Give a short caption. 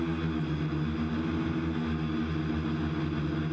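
TBS Discovery quadcopter's brushless motors and propellers running with a steady multi-tone buzz, heard close up from the camera on the frame.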